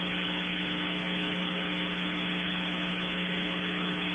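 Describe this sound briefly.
Steady electrical mains hum with a buzzy stack of even overtones over a band of hiss, from the wildlife camera's audio line.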